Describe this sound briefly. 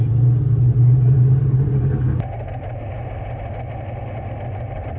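Dirt modified race car engines running, heard across a few cut-together shots.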